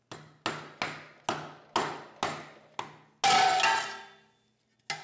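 Rubber mallet knocking on the stock aluminium oil pan of a BMW S1000-series engine, about seven sharp blows at roughly two a second to break the sealant bond. About three and a half seconds in, the pan breaks free and comes down with a much louder ringing metal clatter, followed by one more knock near the end.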